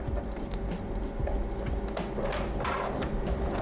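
Light clicks and scrapes of the plastic parts of a car instrument cluster being handled during reassembly, over a steady low hum.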